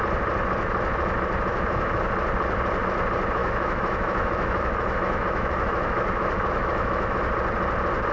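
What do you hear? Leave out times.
A heavy engine idling, an even drone that does not change.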